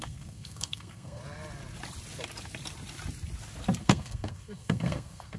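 Knocks and bumps against a small paddle boat as a paddle is handled and a person shifts about and grips the gunwale, over a steady low wind rumble on the microphone. The loudest knocks come in a cluster about three and a half seconds in and again about a second later.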